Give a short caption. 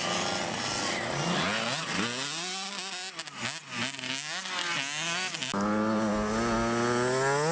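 Engines of small youth motocross bikes, 65cc and automatic-class machines, revving as they race, the pitch rising and falling again and again with the throttle.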